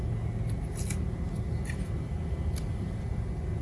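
Small, sharp clicks of metal tweezers, a few scattered across the seconds, as a tiny part is picked at and gripped, over a low steady hum.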